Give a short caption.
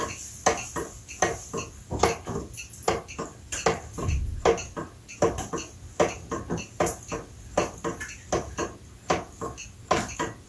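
Handmade wooden gear clock ticking steadily.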